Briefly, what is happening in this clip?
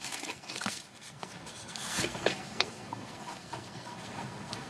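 Foam vapour barrier on the inside of a Fiat 500 door being peeled back by hand.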